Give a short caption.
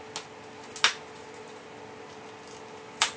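Sharp clicks and taps of hardware and tools on a metal chair frame during assembly.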